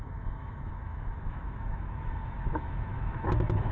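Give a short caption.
A diesel-hauled double-stack intermodal freight train passing.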